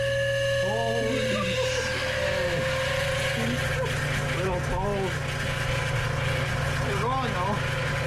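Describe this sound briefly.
A steady low mechanical hum, with people talking in the background.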